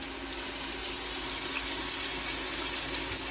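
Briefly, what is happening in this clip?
Kenwood Cooking Chef XL bowl heating at 140°C with a pork loin in it.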